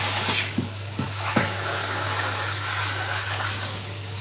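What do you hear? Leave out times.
Numatic Henry cylinder vacuum cleaner running, its bare metal wand sucking along carpeted stair edges.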